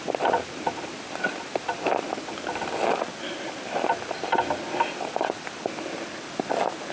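Footsteps crunching and rustling through dry grass and brush: irregular crunches and clicks, a few of them louder, with no steady rhythm.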